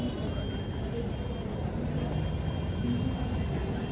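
Steady traffic noise of a busy city street, with a thin high tone held for a second or so at a time, and faint voices.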